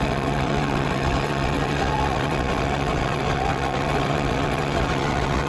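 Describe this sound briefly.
Farmtrac 6055 and Indo Farm 3055 diesel tractor engines running steadily under heavy load as the two tractors pull against each other in a tug-of-war, with crowd voices in the background.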